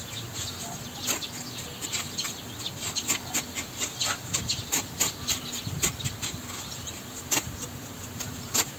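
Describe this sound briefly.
Garden hoe chopping weeds in the soil.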